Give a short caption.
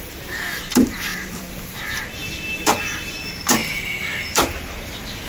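Long-handled digging hoe striking hard, dry earth.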